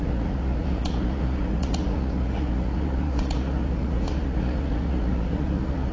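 Computer mouse button clicking: a few sharp clicks, several in quick pairs, as a shape is selected and dragged on screen, over a steady low electrical hum.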